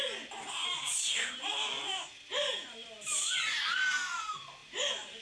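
Infant fussing and crying out in short wordless bouts, each rising and falling in pitch, with a higher gliding cry about four seconds in.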